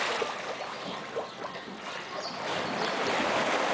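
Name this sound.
water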